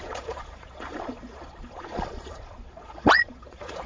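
Shallow water lapping and sloshing over rock, with small splashes from toys being handled in it. About three seconds in, a brief, loud squeak sweeps sharply upward in pitch.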